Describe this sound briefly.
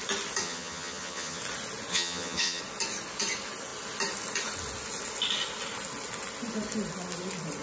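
Chopped onions and green chillies sizzling in ghee in a steel kadhai on an induction cooktop, sautéing, with a steel spoon stirring them and clinking against the pan at irregular moments.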